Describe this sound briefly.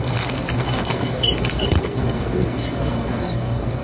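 Steady low vehicle engine hum.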